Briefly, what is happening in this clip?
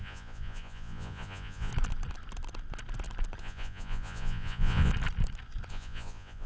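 Mountain bike rattling and clattering over roots, rocks and dirt on a fast technical trail descent: a continuous run of small knocks and rattles.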